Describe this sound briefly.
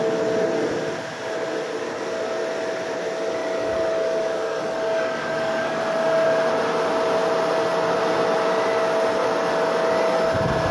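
Shark Rotator NV752 upright vacuum running on its thick-carpet setting while it is pushed over a thick rug: a steady motor whine with two held tones over a rushing hiss of suction. The suction is strong enough to pull the vacuum along on its own.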